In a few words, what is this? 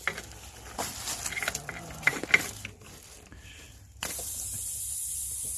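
air hose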